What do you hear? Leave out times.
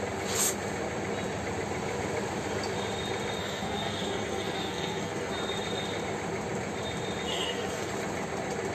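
Steady hum of street traffic.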